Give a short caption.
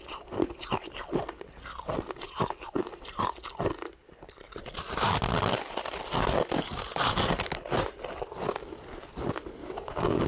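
Close-up chewing and crunching of mouthfuls of shaved ice: dense, rapid crunches.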